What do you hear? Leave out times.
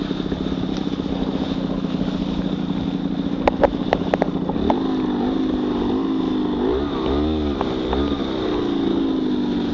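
Honda CRM50 two-stroke single engine, bored out to 63 cc, running while the bike is ridden along a dirt trail, its pitch rising and falling repeatedly with the throttle.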